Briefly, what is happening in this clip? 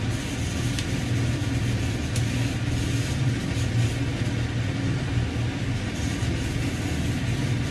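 A steady low machine hum with an even hiss over it, constant throughout with no rhythm.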